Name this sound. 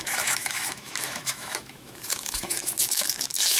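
card pack wrapper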